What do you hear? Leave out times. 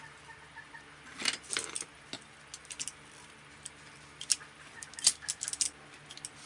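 Steel rods clinking and rattling against each other as they are handled and fitted together by hand, in scattered clusters of sharp metallic clicks.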